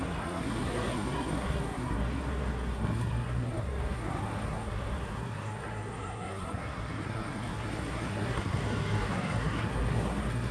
Railway level crossing, Traffic Sound, Train traveling through
Zoom H2n MS+XY